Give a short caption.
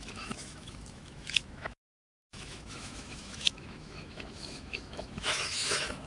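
Close-miked mouth chewing a piece of egg roti canai.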